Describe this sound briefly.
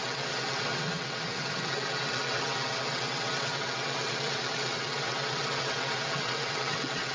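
Small lathe hobbing a gear, the cutter meeting the blank in a run of irregular clicks and knocks over a low hum.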